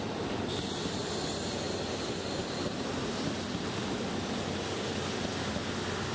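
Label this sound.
diesel train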